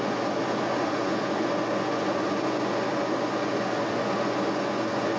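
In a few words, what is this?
milling machine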